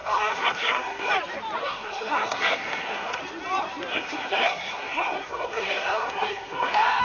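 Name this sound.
voices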